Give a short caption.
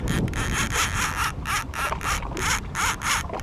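A baitcasting reel being cranked to retrieve line, its gears giving a choppy whirring rasp that comes and goes, over a low rumble of wind on the microphone.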